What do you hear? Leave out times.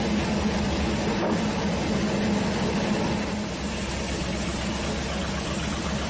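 Large sawmill band saw running steadily while keruing timber is fed through it.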